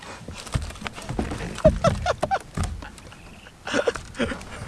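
Short non-word vocal sounds from a person, in quick runs of a few syllables, with a few low thumps in between.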